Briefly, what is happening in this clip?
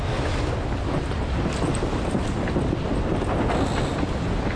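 Strong wind buffeting the microphone over water rushing past the hull of a sailboat moving at about 7 to 8 knots in 18 knots of wind.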